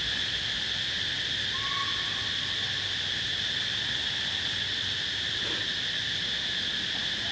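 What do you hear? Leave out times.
Steady chorus of insects in forest, a continuous high-pitched drone in two even bands that does not change.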